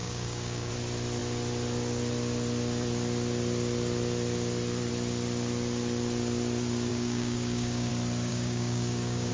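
Steady low electrical hum with several evenly spaced higher overtones, over a faint even hiss.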